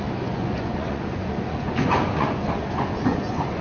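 San Francisco cable car rolling on its steel wheels across the turntable rails, a steady low rumble with a cluster of sharper clanks and squeaks about halfway through.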